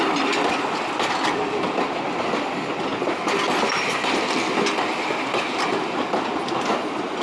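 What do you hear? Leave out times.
Railway passenger coaches rolling past close by, their wheels clicking over rail joints in quick irregular ticks.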